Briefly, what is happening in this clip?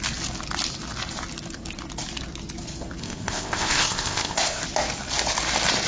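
Thin plastic wrapping crinkling as a small router is pulled out of it by hand.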